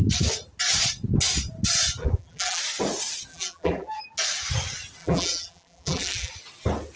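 Small hand trowel scraping and spreading loose crushed gravel, a steady series of short crunching scrapes, about one or two a second.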